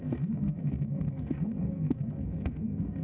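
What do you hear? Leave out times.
Fisher & Paykel Gentle Annie top-loading washer agitating, heard from a camera down in the wash water. A low hum rises and falls in pitch over and over as the agitator swings back and forth, over churning water with scattered knocks.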